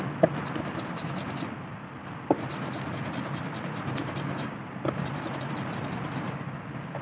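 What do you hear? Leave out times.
Rubber brayer rolled back and forth through tacky block-printing ink on an inking slab: a fine crackly hiss in three spells. A few sharp knocks come in between.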